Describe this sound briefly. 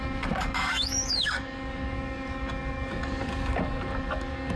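Metal handling as a steel bolt is fetched and clamped into a metal-cutting chop saw's vise.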